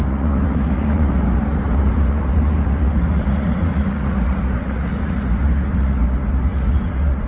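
A car engine idling with a steady low rumble; a few sharp clicks come near the end.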